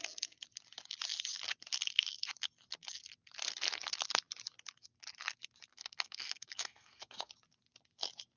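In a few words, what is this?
foil wrapper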